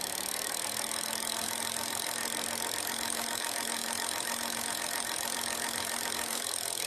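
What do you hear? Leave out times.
OZO e-bike kit's rear hub motor spinning the lifted rear wheel up to speed under pedal assist.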